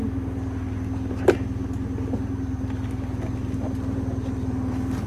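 The canoe's small outboard motor running with a steady low hum. Its sound drops and changes near the end as it slows. A single sharp knock comes about a second in.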